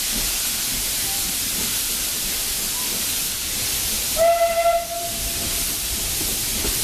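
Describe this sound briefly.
Steam hissing steadily from an Isle of Man Railway steam locomotive as the train moves off.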